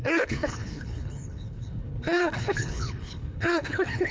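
A person's voice making short high-pitched vocal sounds in several quick groups, each sound rising and falling in pitch, over steady background noise.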